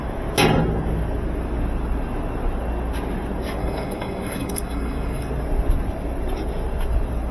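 A single sharp knock, then small metallic clicks and clinks from a steel tool-chest drawer and the pliers in it as a pair is picked out, over a steady low background rumble.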